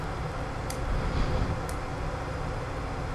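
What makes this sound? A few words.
computer mouse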